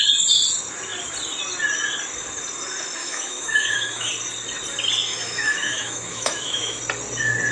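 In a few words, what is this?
insects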